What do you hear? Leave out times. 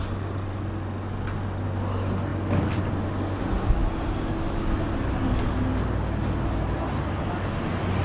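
Electric tram slowing to a halt.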